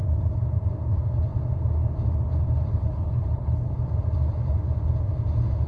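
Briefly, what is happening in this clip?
Car driving, a low steady rumble of engine and road noise.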